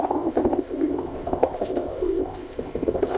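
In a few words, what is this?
pigeons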